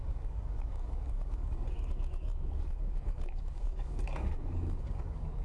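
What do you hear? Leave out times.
A moving car recorded on a dashcam: steady low road and engine rumble.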